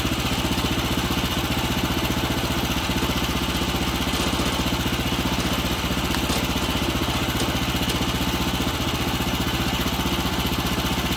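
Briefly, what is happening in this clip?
The 14 hp engine of a Woodland Mills HM126 sawmill running steadily at idle.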